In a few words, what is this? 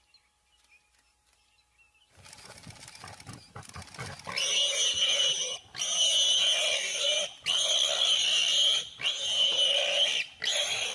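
big cat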